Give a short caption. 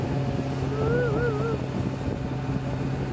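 Monster truck's engine running with a steady low drone as it drives along, heard from the open passenger bed amid road and wind noise.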